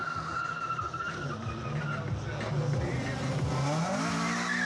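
Car launching hard at a drag strip, its tyres squealing for the first second or so over the revving engine. About four seconds in, an engine revs up sharply.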